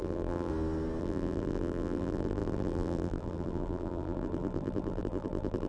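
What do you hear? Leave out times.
Honda Nova Dash 125's two-stroke engine through a DBS expansion-chamber exhaust, pulling hard under acceleration. The revs climb steadily and drop back sharply at each gear change, several times over.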